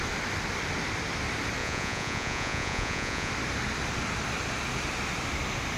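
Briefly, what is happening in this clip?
Steady rush of water pouring over a low-head dam and running through the rocky rapids below it.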